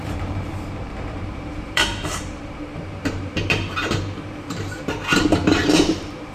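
Stainless steel mixing bowl and metal parts of a Buffalo GL-190 planetary mixer clanking and clinking as they are fitted together. There is a sharp clank about one and a half seconds in, then scattered lighter knocks, and a run of rattling clinks near the end.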